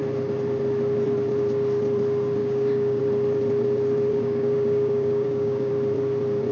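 Steady hum of a small electric motor, holding one pitch without change, with a lower drone beneath it.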